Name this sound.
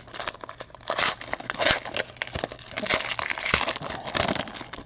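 plastic bag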